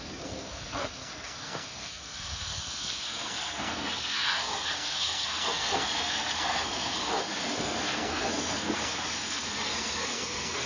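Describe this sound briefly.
Pressure-washer jet spraying high-pressure water onto a mud-caked tractor's rear wheel and fender.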